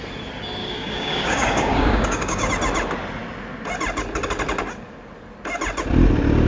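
Kawasaki Z900 inline-four being cranked on its electric starter in two tries, about three and a half seconds in and again near the end, after the tank has run dry of petrol.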